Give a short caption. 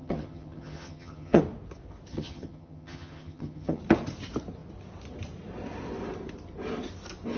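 Unpacking sounds: foam packing inserts and cardboard rubbing and rustling as a metal 8-port SMS modem is lifted out of its box. Small clicks and knocks run throughout.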